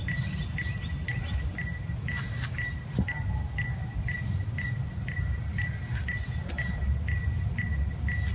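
Outdoor ambience on a leafy street: a small chirp repeating about twice a second, with short hissy bursts every couple of seconds over a low rumble. There is one sharp click about a third of the way in.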